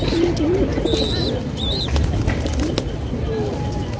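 A flock of pigeons cooing, several low coos overlapping throughout, with scattered sharp clicks mostly in the second half.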